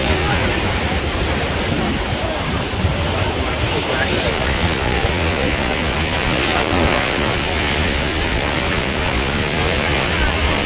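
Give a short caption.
Crowded beach ambience: small waves washing in at the water's edge and wind on the microphone under the mixed chatter of many beachgoers.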